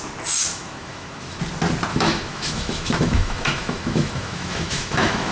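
A metal lever door handle clicking and knocking as it is wiped with a cloth: a string of sharp clicks over a few seconds, with one louder knock near the end. Two short hisses come at the very start.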